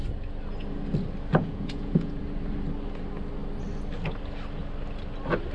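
Scattered sharp knocks and clicks, about half a dozen, as a line is worked against a Hobie Cat 16 catamaran's hull, over a steady low background of wind and water noise.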